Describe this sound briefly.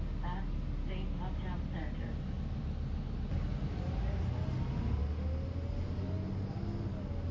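Inside a 2008 New Flyer D40LFR city bus under way: the Cummins ISL diesel runs with a steady low drone.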